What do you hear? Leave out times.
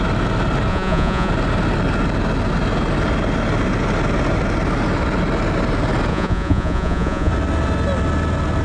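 Helicopter engine and rotor noise heard from inside the cabin in flight: a steady drone with a low rumble and a few steady whining tones.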